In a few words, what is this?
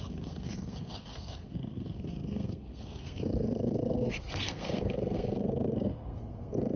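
cat purr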